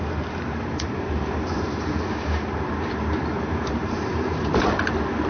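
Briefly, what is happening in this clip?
Low, steady rumble of a passenger train's running gear heard from inside the carriage as it pulls slowly out of the station.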